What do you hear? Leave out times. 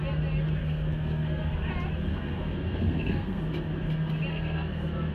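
Tram running noise heard from inside the car: a steady rumble with rattles and a low hum, with indistinct voices throughout.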